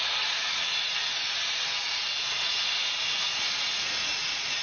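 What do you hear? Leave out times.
Handheld electric angle grinder grinding steel, its disc running steadily against the metal without a break.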